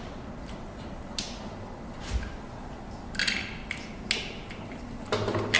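Scattered light clicks and short scratchy rustles of hands handling wires and a plastic part while fitting a battery management system's wiring to a battery pack.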